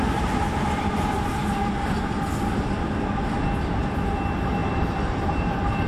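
Union Pacific freight train's diesel locomotives and cars running past on the rails: a loud, steady rumble of engines and wheels with a steady tone running through it. A fainter high tone joins about three and a half seconds in.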